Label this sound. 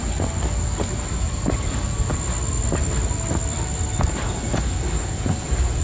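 footsteps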